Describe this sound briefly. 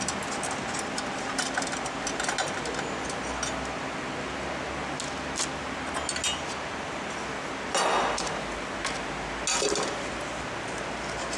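A screwdriver clicking and clinking against the metal printhead carriage of a UV printer while its screws are worked loose, with irregular small metallic ticks.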